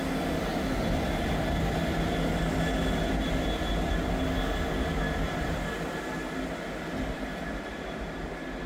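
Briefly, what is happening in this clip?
GB Railfreight Class 66 diesel-electric freight locomotive, with its EMD two-stroke V12 engine running, passing at close range with the wheels rumbling on the rails.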